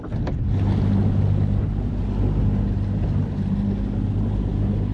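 Outboard motor of a small open fishing boat picking up about half a second in, then running steadily at trolling speed, with wind and water noise from the boat moving through the chop.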